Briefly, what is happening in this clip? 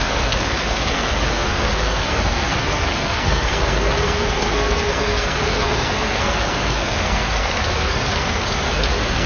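Steady, even rain falling without let-up.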